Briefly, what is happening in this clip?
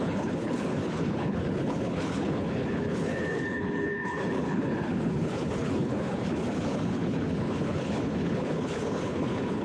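Freight train of covered hopper cars rolling past close by: a loud, steady rumble of steel wheels on rail with a clickety-clack over the rail joints.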